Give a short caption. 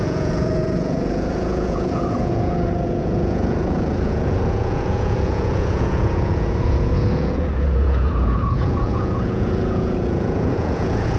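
Go-kart engine running hard under racing load.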